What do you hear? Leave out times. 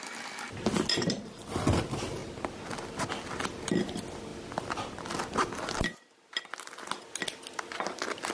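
A knife cutting through a crusty pretzel on a board: crackling crunches of the crust and knocks of the blade on the board, with a few clinks of dishes.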